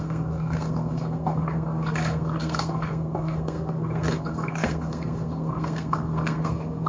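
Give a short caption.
A Jindo dog chewing and biting through a dried chicken foot: irregular faint crunches and clicks. A steady low hum runs underneath.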